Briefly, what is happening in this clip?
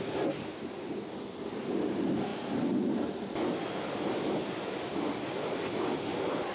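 Pressure washer jet spraying water against a tractor's front loader and steel bodywork: a steady rush of spray that swells and dips without a break.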